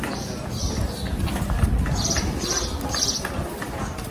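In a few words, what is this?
footsteps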